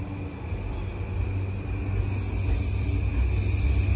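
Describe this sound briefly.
JR East E235 series 1000 electric train pulling out of the station.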